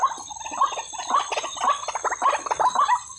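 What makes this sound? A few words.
waterhen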